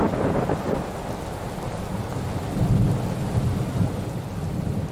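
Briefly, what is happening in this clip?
Thunderstorm.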